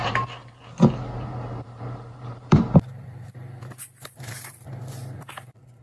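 Kitchen handling sounds over a low steady hum: a few sharp knocks of dishes or utensils, the loudest a quick double knock about halfway through. Then a dry rustle of a seasoning packet being handled and powder shaken from it onto a bowl of rice and egg.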